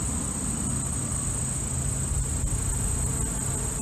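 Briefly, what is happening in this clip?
Insect chorus: a steady high-pitched trill that holds without a break.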